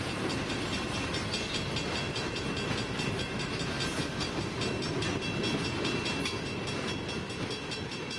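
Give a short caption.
Freight cars of a passing train rolling by at trackside: a steady rumble with wheel clatter and clicks over the rail joints and a thin steady high tone.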